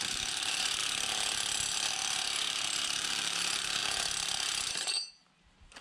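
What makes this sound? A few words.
impact wrench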